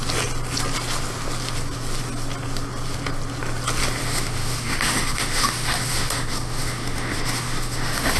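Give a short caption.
Blue latex-free exam gloves being pulled on and stretched over the hands close to the microphone: rubbery crinkling and rustling with many small sharp clicks.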